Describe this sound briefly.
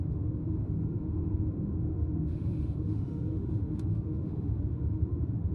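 A car driving at highway speed, heard from inside the cabin: a steady low rumble of road and engine noise.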